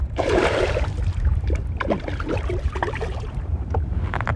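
A hooked pike thrashing at the surface beside the boat: a loud splash about half a second in, then fainter splashes, over a low wind rumble.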